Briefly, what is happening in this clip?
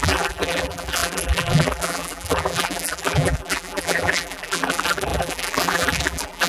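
Crampon-shod boots crunching into firm snow, step after step at an uneven pace, with a few heavier thumping footfalls.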